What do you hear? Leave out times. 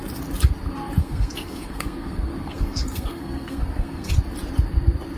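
Close-miked wet squishing of rice and lau dal being mashed together by hand, with chewing and small mouth clicks in between.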